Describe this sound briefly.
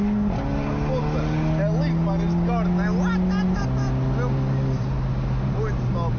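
Stage 1–tuned VW Golf 7 GTI's turbocharged 2.0-litre four-cylinder, heard from inside the cabin as the car accelerates through the gears. The engine note rises steadily in each gear and drops sharply at each of several upshifts.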